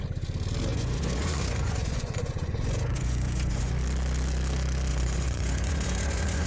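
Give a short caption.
Hammerhead GTS 150 buggy's GY6 150cc single-cylinder four-stroke engine running.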